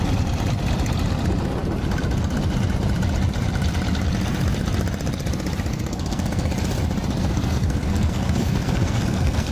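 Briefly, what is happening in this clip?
Motorboat engine running steadily and loudly, at an unchanging speed.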